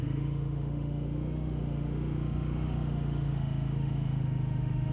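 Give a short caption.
Motorcycle engine running steadily as the bike is ridden.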